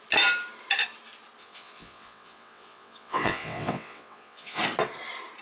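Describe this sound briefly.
Metal utensil clinking and scraping against a serving bowl and plate as cooked fajita peppers and meat are spooned out.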